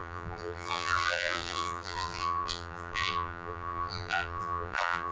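Handling noises from an open inverter welding machine as hands move its wiring harness and sheet-metal casing: a rustling scrape about a second in, scattered light clicks, and one sharp click about five seconds in.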